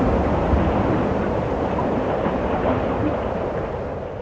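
Steady rushing wind noise on the microphone, fading down near the end.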